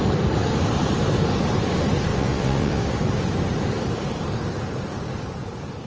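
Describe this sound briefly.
Water gushing and splashing down a concrete channel in a steady, loud rush.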